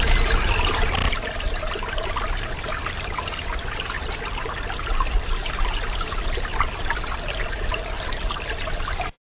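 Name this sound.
running water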